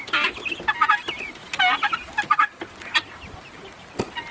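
A flock of helmeted guineafowl calling: harsh, fast, rattling chatter repeated in short bouts, with a few sharp clicks near the end.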